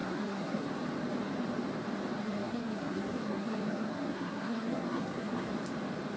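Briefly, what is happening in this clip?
Steady machine hum of a running appliance, with a strong low tone, overlaid by a few light clicks and taps.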